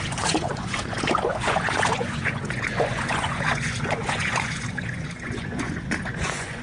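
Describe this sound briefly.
Shallow floodwater splashing and trickling.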